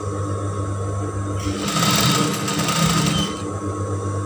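Industrial sewing machine stitching a seam in one run of about two seconds near the middle, over a steady low hum.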